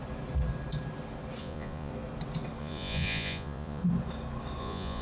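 A few scattered, separate clicks of a computer mouse and keyboard over faint room tone.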